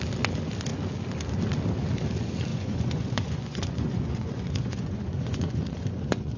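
Mushroom hot pot boiling in a shallow pan: a steady low bubbling of the spicy broth with many irregular sharp pops and crackles.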